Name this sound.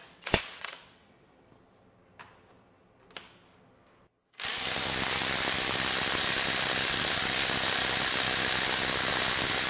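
impact wrench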